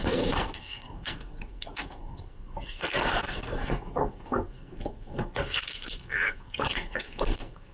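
Pages of a hardcover picture book being turned and the book handled: several short paper rustles, the strongest at the start and about three seconds in, with a few small taps between.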